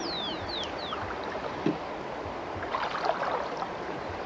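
Shallow river water swirling and splashing around a wader's legs and hands as a tin is worked along the bottom, with a louder splashy patch about three seconds in. Five or six quick, high, falling whistles sound in the first second.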